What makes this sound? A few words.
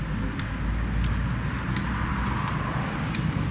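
white cane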